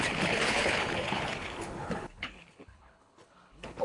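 A wet rag wiping and scrubbing over a car's bonnet, with water sloshing from a bowl; the rubbing stops a little past two seconds in, followed by a single short knock.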